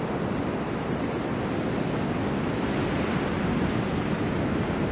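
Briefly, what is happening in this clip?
Ocean surf breaking on a sandy beach.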